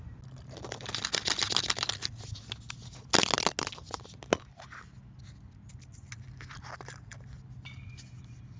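Hands handling and opening a plastic surprise egg: a run of rapid crackling clicks starting about half a second in, then a loud short crack and a single sharp click a little later, with scattered faint clicks after.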